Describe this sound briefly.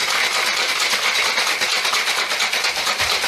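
Stainless-steel three-part cocktail shaker shaken hard, its contents rattling in a fast, steady stream of clicks.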